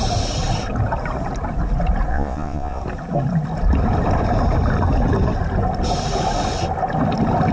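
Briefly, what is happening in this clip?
Scuba diver breathing through a regulator underwater.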